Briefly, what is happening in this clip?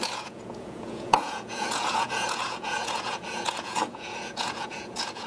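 Chef's knife dicing red bell pepper on a wooden cutting board: quick runs of cuts through the pepper and onto the board, broken by short pauses, with a few sharper knocks of the blade.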